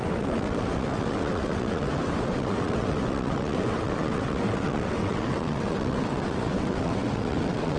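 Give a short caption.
Small mountain stream rushing over rocks and little cascades, a steady rush of water.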